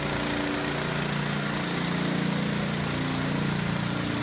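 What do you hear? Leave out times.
Small engine on a walk-behind ice-painter sprayer cart running steadily.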